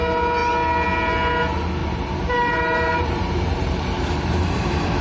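Locomotive horn sounded twice as a train approaches: a long chord-like blast of about two seconds, then a shorter blast about a second later. A low rumble of the approaching train runs underneath.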